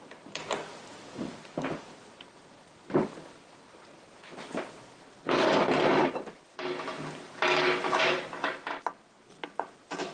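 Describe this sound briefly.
Motorcycle roller chain rattling and clinking in irregular bursts as it is handled and fed around the sprockets.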